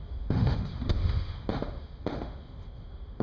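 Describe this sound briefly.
Aerial fireworks shells bursting one after another.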